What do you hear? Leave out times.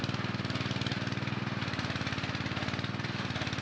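Engine of a Zimbru 6559 7 HP walk-behind tiller running steadily under load as it pulls a plough through hard ground caught with lucerne roots.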